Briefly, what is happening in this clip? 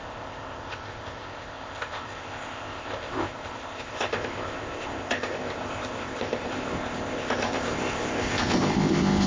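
The Jacobite steam-hauled passenger train rumbling past, its wheels clicking over the rail joints.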